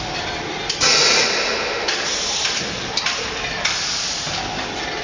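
Egg-tray moulding machine running, with a loud burst of compressed-air hiss about half a second in lasting around half a second, over a steady mechanical din. Short metallic clicks and knocks from the machine's moving parts come every second or so.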